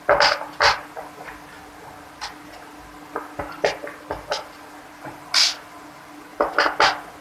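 Scattered small clicks, taps and scrapes of a screwdriver working screws out of the plastic back of a computer keyboard, in short clusters.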